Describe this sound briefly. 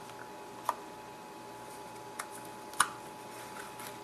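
Diagonal cutters snipping at the plastic case of a DJI Phantom 4 drone battery.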